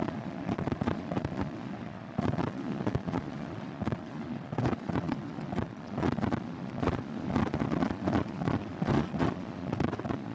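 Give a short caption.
A fireworks display.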